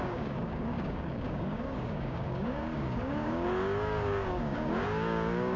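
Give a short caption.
Off-road race truck's engine heard from inside the cockpit, revving up and falling back over and over as the driver gets on and off the throttle.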